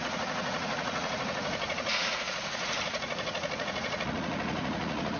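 Diesel engine of a wheeled excavator running steadily with a fast, even pulsing. About one and a half seconds in, a brighter rushing noise comes in for about a second as the clamshell grab works over the wagon.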